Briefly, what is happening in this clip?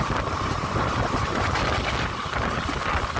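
Passenger train running along the line, a steady rumble of wheels on rails with frequent clicks, and wind buffeting the microphone.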